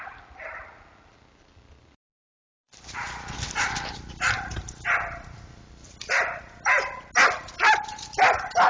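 A dog barking repeatedly while chasing deer: three barks at the start, a short break, then a run of about ten sharp barks that grow louder near the end.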